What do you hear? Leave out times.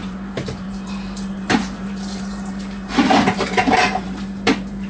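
A few knocks and clatters of dishes.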